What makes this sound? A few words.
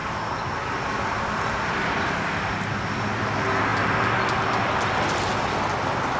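vehicle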